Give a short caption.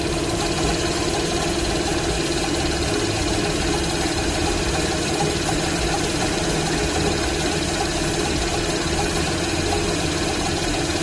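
Small benchtop cue lathe's electric motor running with a steady, unchanging hum, spinning a pool cue shaft.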